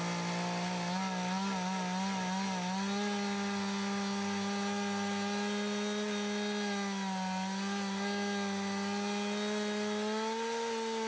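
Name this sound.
chainsaw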